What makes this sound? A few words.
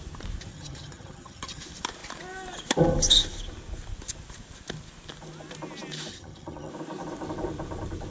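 tennis racket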